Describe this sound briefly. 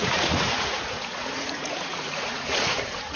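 Pool water splashing and sloshing as people thrash and wrestle in it, with a few louder splashes.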